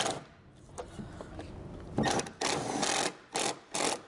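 Milwaukee cordless drill/driver running in short bursts as it drives a screw into the car's body inside the taillight pocket. A brief spin comes near the start, a longer run about two seconds in, and three quick trigger pulses near the end.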